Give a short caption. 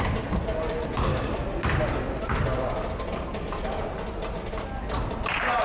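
Basketball game in a gymnasium: a ball bouncing on the hardwood court under constant crowd and player voices.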